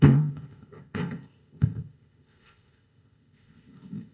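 Groceries being handled and set down on a kitchen worktop: four sharp knocks and thuds, three in the first two seconds and the last near the end, over a steady low hum.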